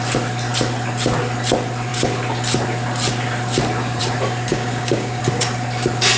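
Chinese cleaver chopping pork into small dice on a thick wooden chopping block: sharp knocks about two a second, petering out near the end, over a steady low hum.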